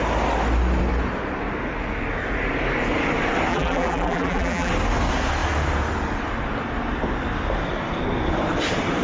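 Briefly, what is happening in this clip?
Road traffic on a city street.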